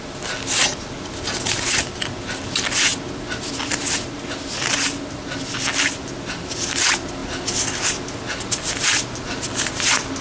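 Freshly opened Magic: The Gathering trading cards being slid through the hands, a faint, sharp card swish about once a second as each card is moved across the stack.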